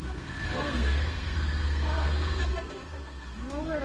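Boat's outboard motor running: a steady low drone, louder from about a second in until near three seconds.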